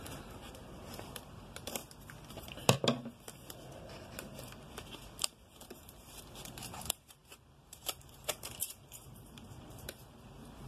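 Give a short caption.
Scissors snipping and plastic packaging being cut, torn and peeled off a rolled diamond-painting canvas: many small scattered clicks and crinkles.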